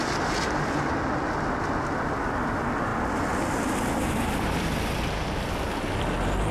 Berlin: Vermessungspunkt Maybachufer / Bürknerstraße - Klangvermessung Kreuzkölln ::: 28.02.2012 ::: 02:06
Berlin, Germany